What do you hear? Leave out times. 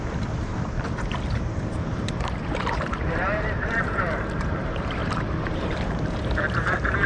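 A steady low rumble of wind and water noise on the microphone over open water.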